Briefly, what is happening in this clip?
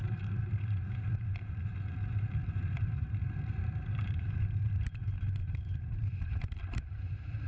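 Wind buffeting the microphone of a handlebar-mounted camera on a moving road bike, a steady low rumble mixed with tyre noise on the road.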